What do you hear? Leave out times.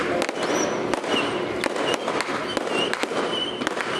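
Aerial fireworks bursting.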